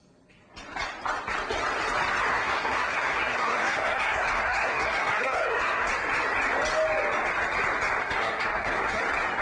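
Theatre audience applauding, starting about half a second in after a brief hush, with a few shouts from the crowd near the middle.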